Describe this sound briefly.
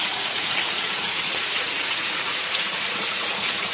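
Heavy rain pouring down onto concrete ground, with rainwater running across it: a steady, dense hiss.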